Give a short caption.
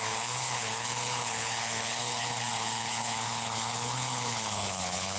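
Homelite 410 two-stroke chainsaw running at full throttle while cutting through an oak log.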